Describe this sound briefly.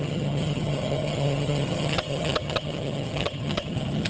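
Scattered sharp clacks of airsoft gunfire and BB impacts in an indoor arena with plywood walls, irregular single shots rather than a steady burst, over a steady low rumble of background noise.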